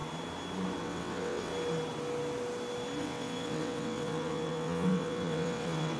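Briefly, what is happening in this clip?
Upright bagless vacuum cleaner running on carpet as it is pushed back and forth: a steady motor whine, with a lower tone that rises and falls with each stroke.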